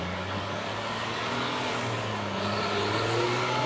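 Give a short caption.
Diesel engines of heavy-duty tow trucks pulling away and accelerating, the engine pitch climbing and dropping back with each gear shift.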